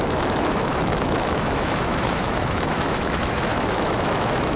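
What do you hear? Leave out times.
Motorcycle riding along a sandy track, heard from a camera mounted on the bike: a loud, steady rush of wind on the microphone mixed with engine noise.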